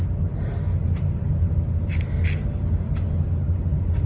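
Steady low background hum of room tone, with a few faint soft rustles and clicks.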